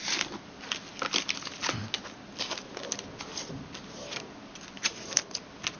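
A clear plastic bag crinkling as trading cards are handled in it: an irregular run of small crackles and rustles.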